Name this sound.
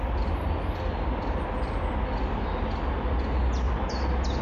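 bird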